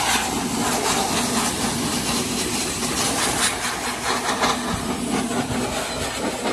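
Forced-air dog dryer at a self-serve wash station, blowing a steady rush of air through its hose nozzle over a wet dog's coat.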